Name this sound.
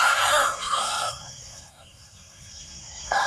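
rooster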